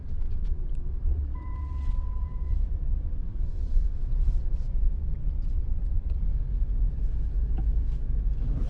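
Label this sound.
minivan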